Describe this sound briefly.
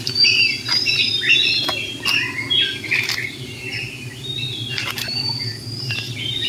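Several wild birds chirping and calling all around, many short high chirps and whistles overlapping.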